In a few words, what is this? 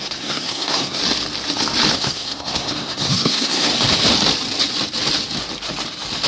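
aluminium foil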